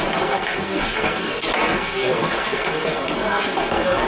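Indistinct voices of several people talking, with one sharp knock a little under two seconds in.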